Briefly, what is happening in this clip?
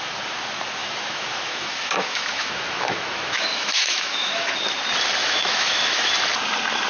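Water from a garden hose gushing.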